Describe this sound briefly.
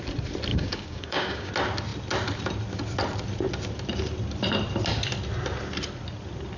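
A screwdriver turning out small screws from the fuser unit of a Brother HL-1110 laser printer: scraping and clicking of the bit in the screw heads, with scattered light clicks and clinks of metal and plastic being handled.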